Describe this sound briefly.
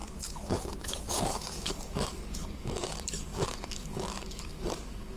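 Close-miked crunching of crushed ice being chewed, with dense crisp crackles and snaps throughout.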